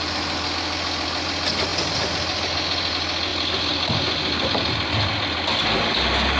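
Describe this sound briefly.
Side-loader garbage truck's diesel engine running as it pulls up and stops.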